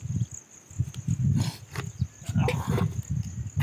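Wind buffeting the microphone outdoors: an irregular low rumble that swells and drops, with a short hissier gust in the middle and a sharp click just before the end.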